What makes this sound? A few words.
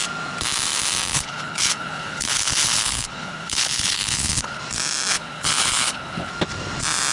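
welder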